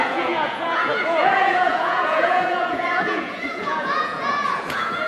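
Indistinct chatter of several people talking at once, echoing in a large sports hall. One short sharp click cuts through about four and a half seconds in.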